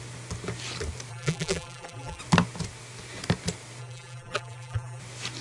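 Typing on a computer keyboard: scattered, irregular key clicks, over a steady low hum.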